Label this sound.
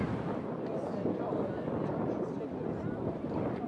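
surf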